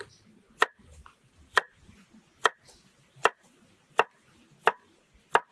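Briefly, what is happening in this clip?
Meat cleaver chopping peeled squash into slices on a wooden cutting board.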